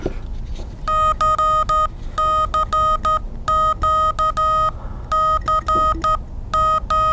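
Morse code practice oscillator (the MATT kit) sounding a buzzy, mid-pitched beep through its small speaker, keyed on and off with its straight key in short and long elements. The beeps start about half a second in and come in five groups with brief gaps between them. The key is worked with a thumb.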